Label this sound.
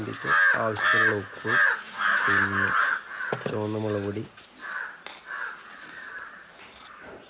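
running water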